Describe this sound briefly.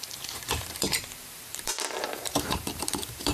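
Screwdriver working screws out of a metal tripod pan-tilt head, with light metallic clicks, ticks and small scrapes of the parts being handled.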